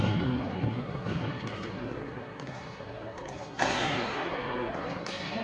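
A basketball thudding on a hardwood gym floor, with players' voices echoing in the hall. About three and a half seconds in, a louder rush of noise sets in suddenly.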